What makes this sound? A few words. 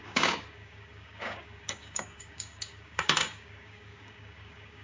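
washers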